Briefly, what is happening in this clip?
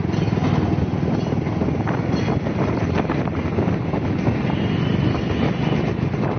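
Steady running noise of a moving motor vehicle.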